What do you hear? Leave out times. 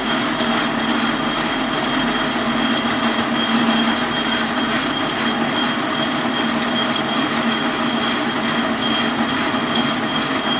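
Metal lathe turning a hard steel bar: the spinning chuck and the tool cutting the steel make a steady machining noise with a thin, steady high-pitched whine over a low hum.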